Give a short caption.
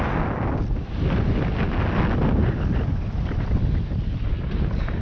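Wind buffeting a helmet camera's microphone on a fast mountain-bike descent, with tyre noise on dirt and gravel and frequent short knocks and rattles as the bike runs over bumps.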